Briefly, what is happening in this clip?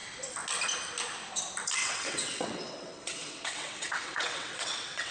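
Table tennis rally.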